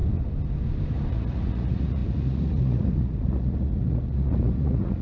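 Wind buffeting the microphone over a motorcycle engine running at riding speed, a steady low rumble.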